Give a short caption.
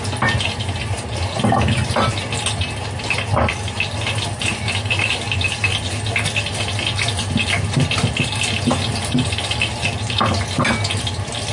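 Steady water-like hiss in a kitchen, with scattered clinks and knocks of a pot and utensils on a gas stove.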